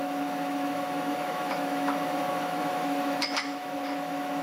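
Sharp metal clicks as a small metal plate is pressed onto a fixture held in the fourth-axis jaws for a fit test. There is one light click, then two loud ones close together past the middle, over a steady machine hum.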